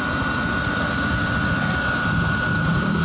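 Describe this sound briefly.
Electric blower on a homemade carbon-breaker burner running, a steady whirring rush with a thin high whine.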